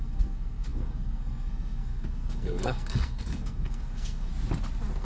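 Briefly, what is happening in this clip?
Boat engine idling with a steady low hum, overlaid by scattered small clicks and taps from a tablet and its holder being handled.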